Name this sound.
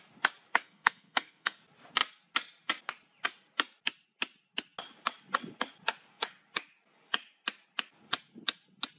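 stake driving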